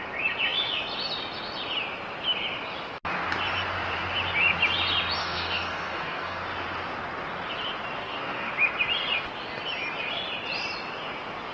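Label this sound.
bird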